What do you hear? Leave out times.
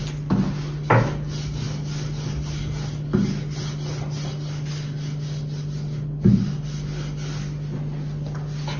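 Long, thin wooden rolling pin (oklava) rolling and rubbing over soft, floured yeast dough on a wooden table, with a dozen or so light knocks scattered through it.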